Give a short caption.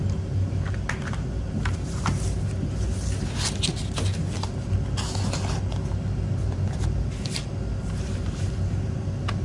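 Thin plastic shrink-wrap on a CD jewel case crinkling and tearing as it is handled and peeled off by hand, with scattered crackles and clicks.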